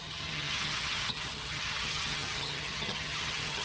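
Durian flowers sizzling as they are stir-fried in a wok, with a steady frying hiss over a low hum. A metal spatula scrapes and knocks against the pan right at the start and again about a second in.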